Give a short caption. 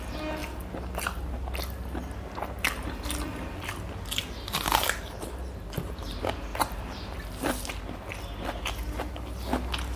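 Close-miked eating sounds of rice with mutton liver curry eaten by hand: chewing and biting, with many short, irregular sharp clicks and smacks throughout over a steady low hum.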